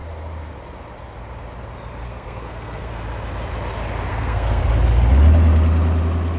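Porsche 928's V8 engine running at low revs as the car rolls slowly towards and past, getting louder to its peak about five and a half seconds in as it goes by.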